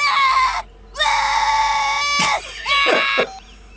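A high-pitched voice screaming: a short cry at the start, then a scream held on one pitch for over a second, ending in a couple of short falling cries.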